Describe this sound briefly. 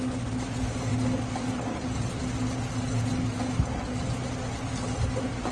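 SAGA A3 Pro decal cutting machine running as it cuts stickers from a holographic sheet: a steady motor hum from the moving cutting head and feed rollers, with many small irregular ticks.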